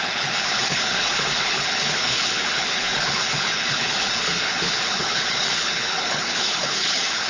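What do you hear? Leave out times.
Vacuum cleaner running steadily through its hose wand, sucking up drilling debris around the holes in a plastic tote lid.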